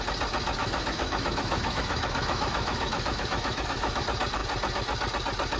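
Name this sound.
engine starter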